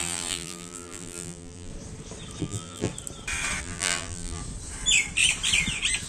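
Birds chirping and calling, loudest in a quick run of sharp chirps about four and a half seconds in, with a few light knocks shortly before.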